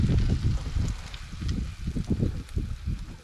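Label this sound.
frying fish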